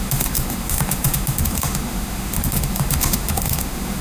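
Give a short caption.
Typing on a computer keyboard.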